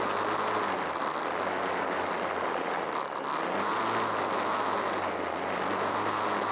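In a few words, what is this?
drone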